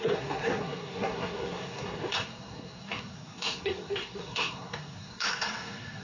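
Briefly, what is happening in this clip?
Screw cap being twisted off a 2-litre plastic bottle of fizzy cola.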